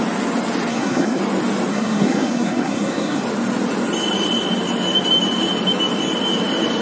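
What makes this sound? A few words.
traffic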